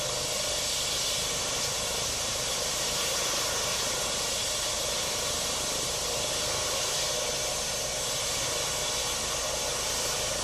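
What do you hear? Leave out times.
Eurocopter EC135-type air ambulance helicopter on the ground with its turbine engines running, main rotor turning slowly at idle. A loud, steady turbine whine over a rushing hiss, holding the same pitch throughout.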